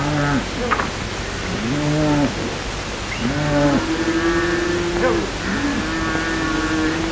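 A herd of cattle mooing: many overlapping calls that rise and fall in pitch, some short and some long and drawn out, as the herd is driven off.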